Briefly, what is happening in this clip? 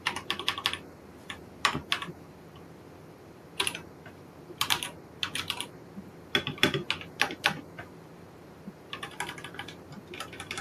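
Typing on a computer keyboard: short bursts of keystrokes with pauses in between, and now and then a single keystroke.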